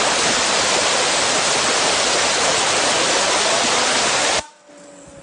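Compressed air blasting from an air-compressor blow gun onto a fidget spinner in a loud steady hiss, cutting off suddenly about four seconds in. Then the spinner's bearing whirring with a faint tone that slowly falls in pitch as it spins down.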